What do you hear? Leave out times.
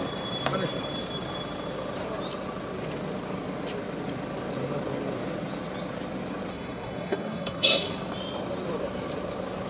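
Outdoor crowd murmur and street noise around a car, with a steady low hum.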